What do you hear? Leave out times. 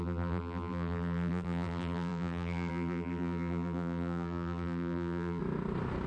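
Go-kart engine running hard, its pitch rising and falling over and over as the throttle comes on and off.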